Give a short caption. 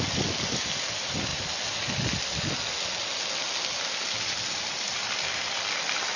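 Heavy rain falling steadily on a flooded, puddled yard, a continuous even hiss.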